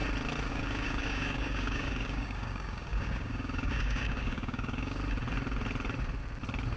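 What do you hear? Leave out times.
Motorcycle engine running at low speed under load while climbing a rough rocky trail.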